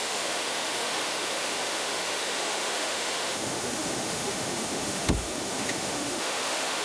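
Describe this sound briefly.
Steady rushing water noise, stepping up and down in level at several cuts.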